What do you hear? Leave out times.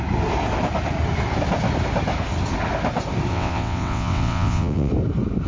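A pair of coupled Adelaide 3000-class diesel-electric railcars passing close by: engines running and wheels clattering over the rail joints.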